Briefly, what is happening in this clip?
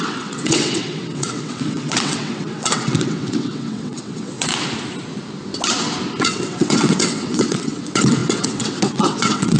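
Badminton rally.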